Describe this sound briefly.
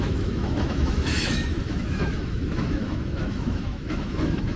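Diesel freight train passing over a steel truss bridge.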